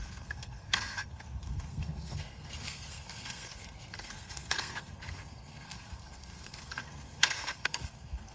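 Handheld battery-powered vine-tying tool firing several times as grape canes are tied to the trellis wire, each tie a short sharp mechanical snap a few seconds apart, over a steady low rumble.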